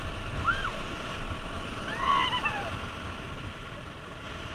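Rushing whitewater of a swollen, high-flowing river running past and around an inflatable raft in the rapids, a steady wash of water noise. Two short high-pitched calls rise and fall over it, about one second and two seconds in.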